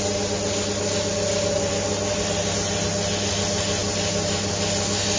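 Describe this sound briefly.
Paint spray gun hissing as it sprays blue colour coat, the hiss swelling and easing a few times as passes are made, over a steady machine hum.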